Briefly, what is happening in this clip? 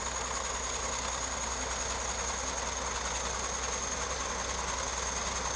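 Shantui SD22 crawler bulldozer's diesel engine running steadily under load as the dozer pushes a pile of soil with its blade.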